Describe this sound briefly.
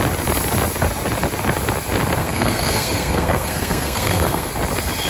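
Wind buffeting a microphone held out of a moving train's window, over the running noise of the train on the track.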